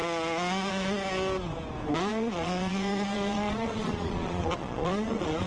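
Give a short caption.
2016 KTM 125SX single-cylinder two-stroke engine with an FMF Fatty expansion chamber and Titanium Powercore 2.1 silencer, revving hard while being ridden.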